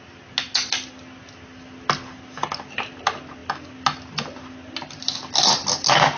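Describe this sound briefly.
Toy plastic fruit and vegetables being cut apart with a plastic toy knife: a string of light plastic clicks and taps as pieces are handled and set down.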